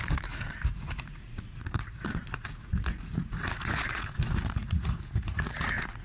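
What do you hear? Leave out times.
Newspaper rustling and crinkling under a hand pressing and rubbing on it, with many small irregular crackles throughout.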